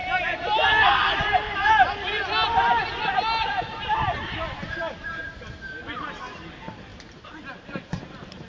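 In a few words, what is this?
shouting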